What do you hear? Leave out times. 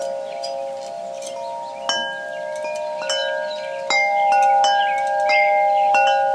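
Wind chimes ringing without pause. Frequent overlapping strikes keep a cluster of long, steady tones sounding, with higher notes chiming in and out.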